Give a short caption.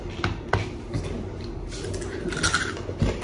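A child chewing food close to the microphone.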